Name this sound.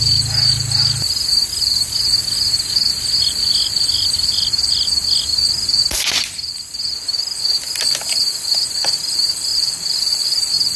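air rifle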